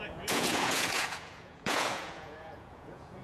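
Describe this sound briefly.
Rifle shots from several shooters on a firing line, each a sharp crack with a ringing tail.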